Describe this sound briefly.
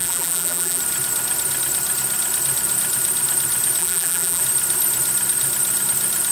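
Daewoo Lanos 1.3i A13DM inline four-cylinder petrol engine idling steadily at about 1000 rpm.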